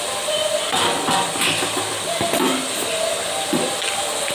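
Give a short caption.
Slotted metal spoon stirring vegetables in an aluminium pressure-cooker pot, clinking and scraping against the pot at intervals over a faint steady sizzle of frying.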